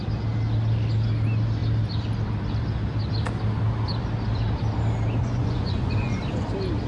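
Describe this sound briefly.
Small birds chirping here and there over a steady low hum of outdoor background.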